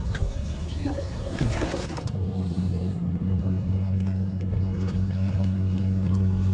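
Splashing and trickling water with some handling knocks. From about two seconds in, a Mercury outboard motor runs with a steady low hum, water lapping around it.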